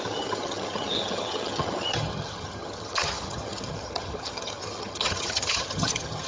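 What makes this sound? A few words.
bird, knife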